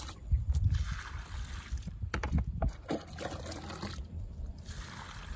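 Water poured by hand from a plastic dipper onto the soil and mulch netting at the base of a young durian tree, splashing and trickling in two spells, one about half a second in and another near the end.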